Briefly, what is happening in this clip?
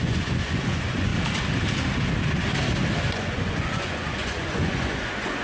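Miniature railway locomotive running along the track.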